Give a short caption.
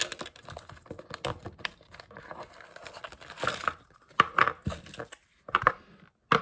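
Small plastic bags and packaging crinkling and tearing as they are handled, in irregular crackles and clicks.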